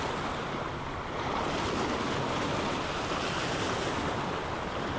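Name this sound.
ocean waves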